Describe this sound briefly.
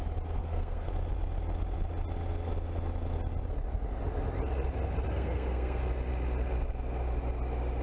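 Triumph Speed Triple's three-cylinder engine running under way at road speed, its pitch shifting a few times with the throttle, over heavy wind rush on the microphone.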